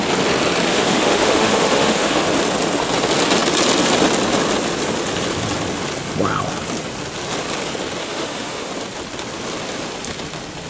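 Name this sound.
rain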